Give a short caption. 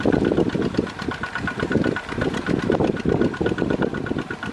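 Two-wheel walking tractor's single-cylinder diesel engine chugging under heavy load as its lugged wheels churn through deep mud, with a rapid, even knock of firing strokes.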